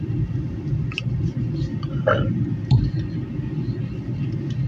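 Low steady hum inside a car cabin, with a few faint clicks and taps and one sharper click about three seconds in.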